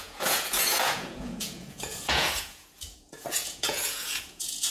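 A spoon scraping and clinking against a metal mixing bowl as dry oats, coconut sugar and cacao powder are stirred together, in uneven strokes with one loud clank a little over two seconds in.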